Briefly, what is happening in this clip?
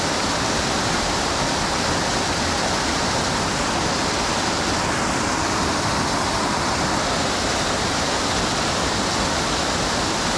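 Creek water rushing, a steady, even rush with no breaks.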